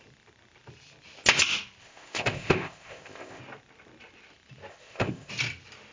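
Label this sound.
nail gun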